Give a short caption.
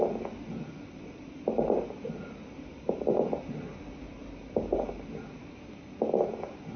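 Stethoscope recording of a patient's lung sounds with crepitation, made after the patient has coughed.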